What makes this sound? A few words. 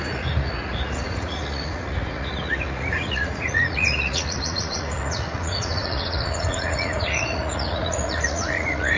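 train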